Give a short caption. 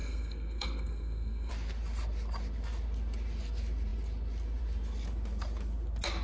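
Scattered sharp metal clicks and clinks as a steel gear puller's jaws and screw are fitted around the crankshaft gear on an engine block, over a steady low hum.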